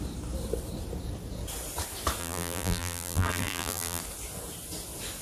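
Footsteps and scuffs on a dusty, gritty floor as someone walks into a room, with a few sharp knocks and a quick cluster of loud clatters about three and a half seconds in.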